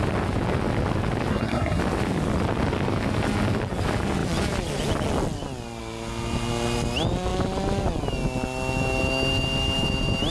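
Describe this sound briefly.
DJI Phantom 2 quadcopter's motors and propellers heard from the onboard camera.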